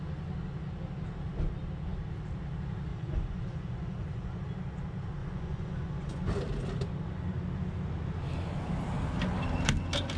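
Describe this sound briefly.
Drink vending machine dispensing a plastic bottle.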